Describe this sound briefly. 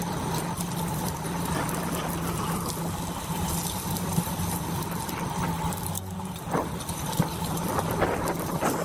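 Steady crackling, rustling noise of a bicycle ride on a trail: tyres rolling over the surface and wind on the action camera.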